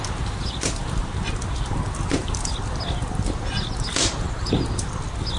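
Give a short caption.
Raw lamb rib pieces being laid by hand into a metal tray of vegetables.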